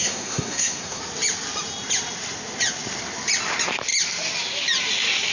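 Water from a hose spraying onto a motorcycle's rear wheel and exhaust, with a short high squeak that falls in pitch repeating about every two-thirds of a second and a couple of dull knocks.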